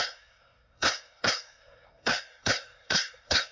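Semi-automatic pistol fired nine times: a single shot, then four quick pairs with less than half a second between the two shots of each pair, as the shooter brings the gun back down from recoil for the second shot.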